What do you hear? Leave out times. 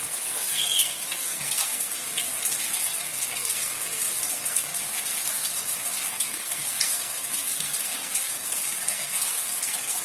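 Steady high hiss of background noise.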